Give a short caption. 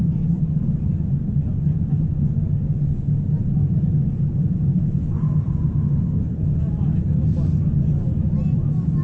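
Pesa Foxtrot tram running along the track, heard from inside the passenger cabin: a steady low rumble of wheels on rails and the running gear that holds even throughout.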